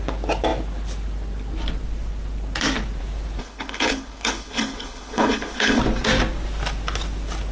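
A CD being pressed onto the centre hub of an open plastic jewel case, with the case handled: a series of sharp plastic clicks and clacks, the loudest two close together about five and a half seconds in.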